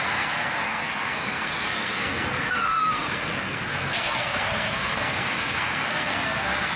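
Outdoor background noise, steady and even, with one short high chirp that falls slightly in pitch about two and a half seconds in.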